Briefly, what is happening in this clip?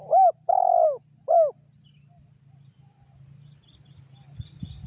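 Spotted dove cooing.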